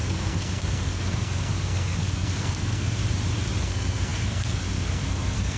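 A steady low rumble of background noise, with a couple of faint ticks near the end.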